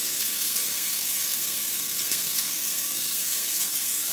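Bacon frying in a pan: a steady sizzling hiss, with a faint steady high tone beneath it.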